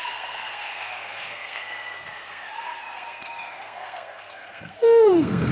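Church congregation applauding, the clapping slowly dying down, with a few drawn-out voices over it. Near the end comes a single loud shout with a falling pitch.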